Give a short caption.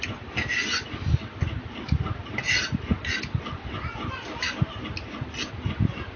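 Fork and spoon scraping and clinking against noodle bowls while eating, in short irregular strokes, over dull low knocks.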